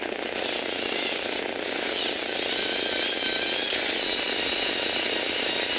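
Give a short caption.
Lego Technic 8258 boom being driven by its electric motor through plastic gears: a steady faint whir with a thin high whine, a few single clicks.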